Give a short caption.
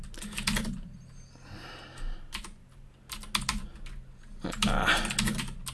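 Typing on a computer keyboard: irregular key clicks, some in quick runs, over a low steady hum.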